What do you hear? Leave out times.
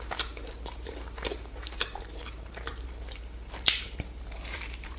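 Close-miked biting and chewing of sauce-glazed fried chicken, with irregular sharp crunches of the crisp coating.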